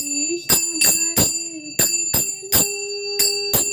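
Puja hand bell rung with quick, uneven strokes, about two to three a second, each stroke ringing on in clear high tones.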